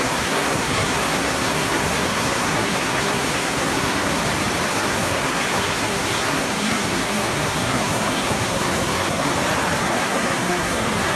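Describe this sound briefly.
River rapids, water rushing steadily over rock ledges.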